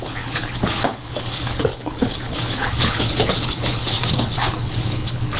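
Border collie puppies and their mother scuffling in play on a wooden floor: irregular pattering and clicking of paws and claws, over a steady low hum.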